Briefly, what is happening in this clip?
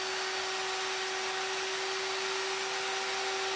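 Small metal lathe running under power with its spindle turning.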